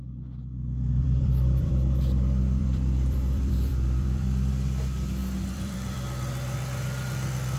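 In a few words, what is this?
car engine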